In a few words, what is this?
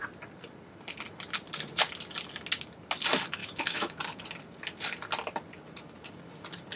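card pack wrapper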